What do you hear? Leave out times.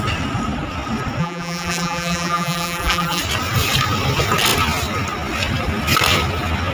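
Handling noise from a handheld phone: a few sharp clicks and knocks.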